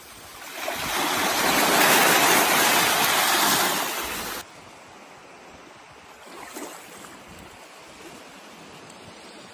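Small waves washing onto a sandy beach: a loud rush of surf swells up about half a second in and cuts off suddenly about halfway through, followed by quieter lapping of shallow water.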